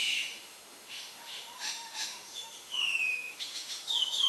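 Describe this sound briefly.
Birds calling.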